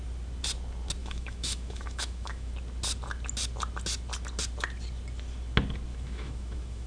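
A series of short, faint spritzes from a finger-pump spray bottle of solvent-based poly prep misting silicone rubber pieces, then a soft knock as the bottle is set down on the wooden table.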